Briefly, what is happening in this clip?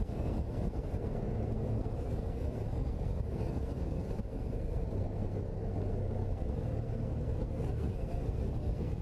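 Suzuki V-Strom V-twin motorcycle engine running under way.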